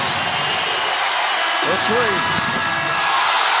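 Basketball arena crowd noise, a steady din of many voices, with a single voice calling out about two seconds in.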